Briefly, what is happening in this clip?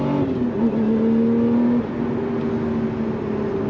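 Lotus Emira's supercharged 3.5-litre V6 accelerating under load. Its note climbs in pitch and drops sharply several times as the manual gearbox is shifted up.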